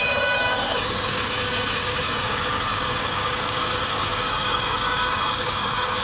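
Laguna 14-inch bandsaw running steadily, its blade cutting a freehand curve through a thin piece of pine.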